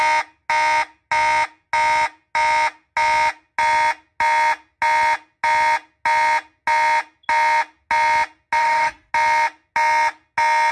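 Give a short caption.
Fire alarm horn on a Simplex 2001 panel's signal circuit, sounding in alarm after a pull station is pulled.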